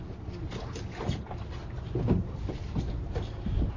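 A boat's engine hums steadily at a low pitch, with wind on the microphone and a few scattered knocks on the boat, the loudest about halfway through.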